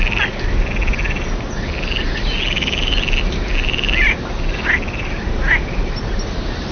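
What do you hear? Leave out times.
Tree frog calling.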